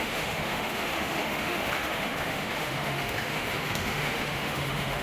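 Steady rain falling, a continuous even hiss of drops on surfaces.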